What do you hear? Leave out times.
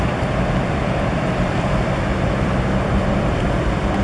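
Tugboat's diesel engine running with a steady low hum over a wash of harbour noise.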